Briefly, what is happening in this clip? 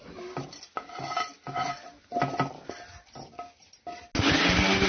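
Dry-roasted chana dal, urad dal, coriander seeds, cumin, sesame seeds and dried red chillies rattle as they are tipped from a pan into a steel mixer-grinder jar.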